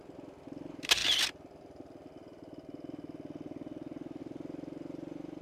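Suzuki DR 200 Djebel's single-cylinder four-stroke engine running steadily with an even pulsing beat, getting a little louder after about two seconds. About a second in there is a short, loud burst of hiss-like noise.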